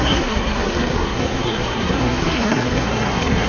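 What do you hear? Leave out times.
Steady road-traffic noise, an even rumble and hiss of vehicles on the road with no distinct passing or horn.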